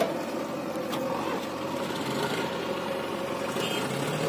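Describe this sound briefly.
Diesel engines of a John Deere 5045D tractor and a JCB backhoe loader running, their pitch rising and falling as they work.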